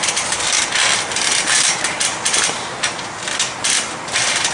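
Trampoline springs and mat creaking and clinking in irregular light clicks as two people shift their weight and get to their feet on it.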